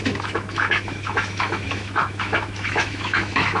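Rolling pin worked back and forth over a sheet of dough on a floured silicone baking mat, giving soft, irregular knocks and clicks.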